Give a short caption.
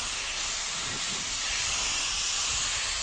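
Compressed-air paint spray gun hissing steadily as it sprays paint, over a low rumble.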